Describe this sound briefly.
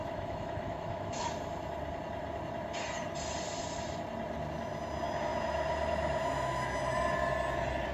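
RC truck sound unit of a Tamiya Scania R470 playing a diesel engine running.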